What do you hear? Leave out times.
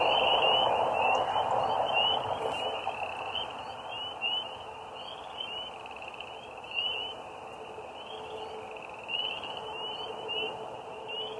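Night chorus of frogs and crickets: many short, high chirps overlapping in a steady run.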